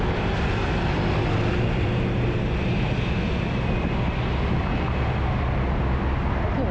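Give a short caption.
Wind and road noise from riding a Yamaha Grand Filano Hybrid 125 cc scooter through light traffic, with the scooter's engine and passing cars underneath.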